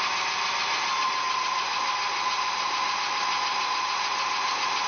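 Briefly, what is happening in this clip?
Metal lathe running with a boring bar cutting inside a spinning steel workpiece: a steady machine sound with a steady whine from the cut.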